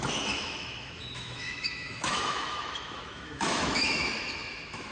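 Badminton rally in a large echoing hall: two sharp racket strikes on the shuttlecock about a second and a half apart, with short high squeaks of court shoes on the mat around them.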